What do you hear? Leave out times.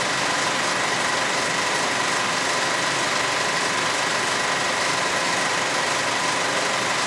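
Steady hiss with a faint, even, high-pitched whine, unchanging throughout.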